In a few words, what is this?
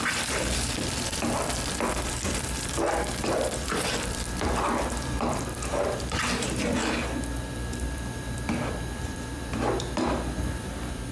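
stirring pan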